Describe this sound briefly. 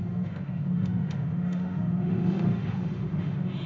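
A steady low mechanical hum, with a few faint clicks as the toner cartridge's plastic parts are handled.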